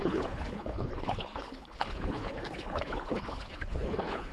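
Packraft paddling on calm river water: irregular dips and splashes of the paddle blades, with water dripping and one sharp click about one and a half seconds in.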